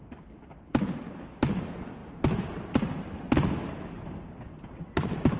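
Aerial fireworks shells bursting: about seven sharp booms, the first about half a second in and several close together, each trailing off in an echoing rumble.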